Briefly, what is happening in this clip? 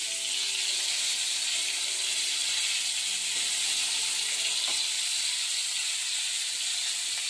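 Hot oil sizzling steadily in a kadhai as stuffed small brinjals fry in a mustard-seed and cumin tempering, with a few faint clicks as more brinjals are set into the pan.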